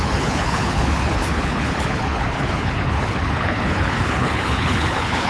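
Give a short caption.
Steady hum of distant road traffic, an even noise with no single vehicle standing out.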